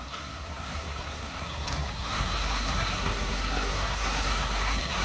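An engine running with a steady low hum, getting louder about two seconds in.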